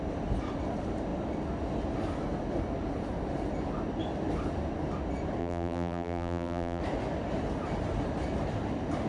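New York City A-line express subway car running at speed, heard from inside the car: a steady, even rumble of wheels on the rails and the car body.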